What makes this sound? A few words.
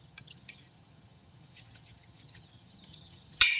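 water splashing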